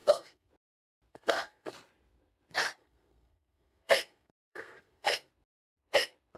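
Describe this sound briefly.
A girl hiccupping over and over.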